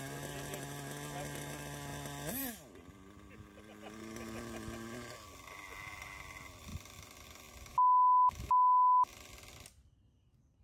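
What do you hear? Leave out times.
1/8-scale nitro RC buggy engine revving.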